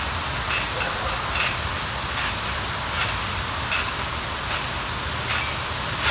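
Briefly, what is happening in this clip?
Crickets chirping in a steady high-pitched chorus, with faint irregular thumps from someone bouncing on a trampoline.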